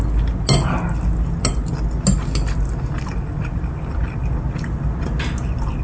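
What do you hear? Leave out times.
Someone eating stir-fried instant ramen: chewing.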